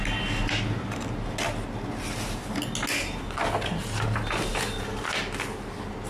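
Scissors snipping through a sheet of paper pattern in the first second or so, then paper rustling as the cut piece is handled, with scattered light clicks.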